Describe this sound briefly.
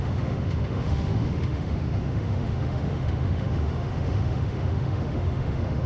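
Engine of a tracked armoured fighting vehicle running steadily as the vehicle drives slowly past close by.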